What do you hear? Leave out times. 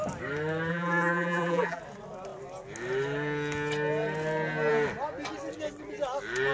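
Young white-faced Hereford-type cattle in a pen mooing.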